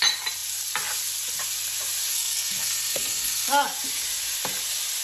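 Onions and freshly added shrimp paste sizzling steadily in a cast-iron skillet while a spatula stirs them, with a few sharp knocks and scrapes against the pan. There is a brief, louder squeak that rises then falls about three and a half seconds in.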